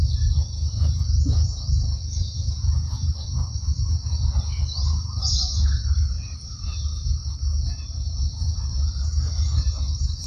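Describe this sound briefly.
Steady high-pitched insect chorus of crickets or cicadas in the forest, with short bird chirps scattered through it, over a constant low rumble.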